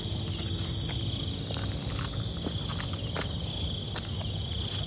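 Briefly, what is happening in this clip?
Insects trilling in a steady, high-pitched chorus.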